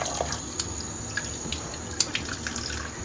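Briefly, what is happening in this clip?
Bathroom sink faucet running, with water splashing and dripping as hands wet a baby's hair under the tap.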